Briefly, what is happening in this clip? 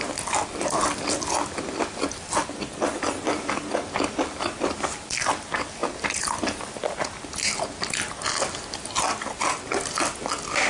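Close-miked biting and chewing of a thin, crispy breaded fried chicken cutlet (Lotteria Z-Pie): a steady run of quick crisp crunches of the crust.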